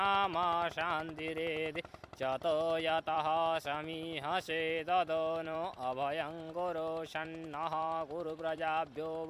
Dashashwamedh Ghat - Benares - India
Petit mix de diverses ambiances
Uttar Pradesh, India, March 2003